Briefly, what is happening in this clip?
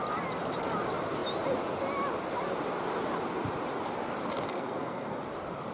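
Surf washing onto a sandy beach.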